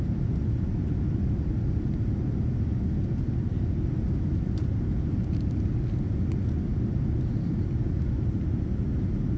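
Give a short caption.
Steady low rumble inside the cabin of a Boeing 787-9 climbing after takeoff: its Rolls-Royce Trent 1000 engines at climb power mixed with airflow noise, heard from a window seat behind the wing.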